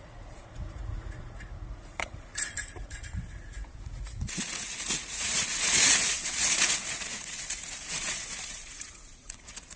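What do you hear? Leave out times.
Black plastic bag rustling as handfuls of dry hay are pulled out of it, in three spells, the first the loudest.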